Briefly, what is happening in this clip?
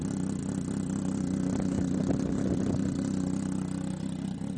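Yamaha snowmobile engine, converted to power a gyroplane, idling steadily with no propeller fitted; an even, smooth exhaust note.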